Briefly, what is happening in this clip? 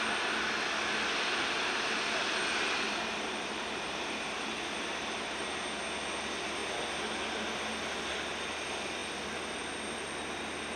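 Jet engines of an Airbus A320neo airliner running at low power as it slows after landing and taxis.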